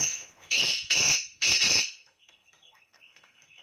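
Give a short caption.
Black francolin calling.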